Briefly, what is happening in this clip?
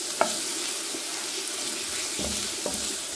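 Sliced red onion and garlic sizzling steadily in hot olive oil in a frying pan, stirred with a wooden spatula that knocks sharply against the pan a few times.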